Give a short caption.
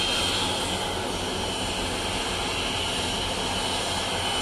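Jet engines of a Boeing 777-200ER at taxi power as the airliner taxis in, a steady rushing noise growing gradually louder as it approaches.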